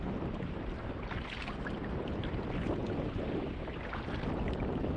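A sea kayak being paddled: the paddle blades dip and splash and water washes along the hull. Wind buffets the microphone throughout.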